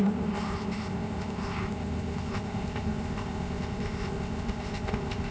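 A steady electrical hum at one low pitch, with a few faint soft ticks.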